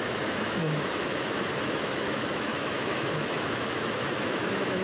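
Shallow, fast river rushing over rocks: a steady rush of white water.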